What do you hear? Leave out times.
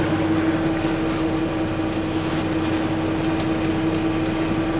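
A double-decker bus heard from inside.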